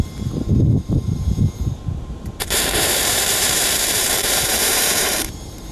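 Self-shielded flux-cored arc welding on a steel railing joint with a Lincoln Power MIG 210 MP. The arc strikes about two and a half seconds in, crackles and sputters evenly for about three seconds, then stops suddenly. Before it, low rumbling wind buffets the microphone.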